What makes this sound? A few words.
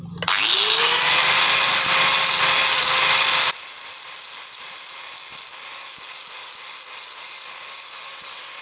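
power tool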